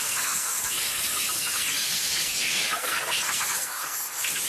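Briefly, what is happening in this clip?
Compressed-air blow gun blowing dust out of a Honda S-Wing 125's CVT transmission and its cover.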